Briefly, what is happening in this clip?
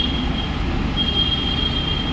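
Steady low rumbling background noise.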